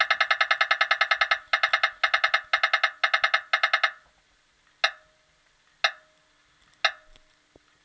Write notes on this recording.
Trafficlights for the blind at the crossing Hofzichtlaan / Margarethaland. Light are sound operated. Recorded with a Tascam DR100 MKlll and 2 contactmicrophones